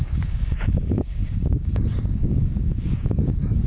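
Wind buffeting the microphone: a steady low rumble, with a few faint short rustles and knocks.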